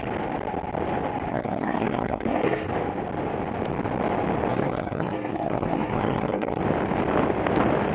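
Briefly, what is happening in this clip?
Motorcycle at road speed.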